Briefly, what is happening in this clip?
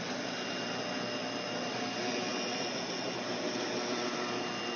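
CNC foam-cutting machine running while its cutting head works through a sheet of foam.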